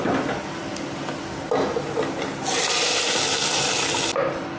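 Hot coconut-oil tempering of shallots, dry red chilli and curry leaves poured into dal and spinach curry, sizzling for about two seconds and cutting off suddenly. Metal clanks of the aluminium kadai and wooden spoon against the pressure cooker come before it, and a knock ends it.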